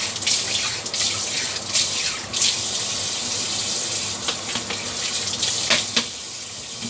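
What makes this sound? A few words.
water tap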